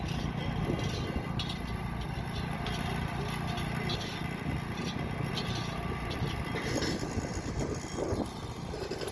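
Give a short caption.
Small petrol engine of a portable rail-track maintenance machine running steadily.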